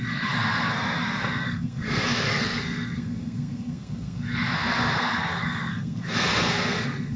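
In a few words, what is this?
breathing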